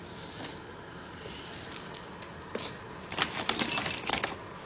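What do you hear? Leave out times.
Metal costume jewelry clinking and jangling as bracelets are handled and picked through from a pile: a few light clicks.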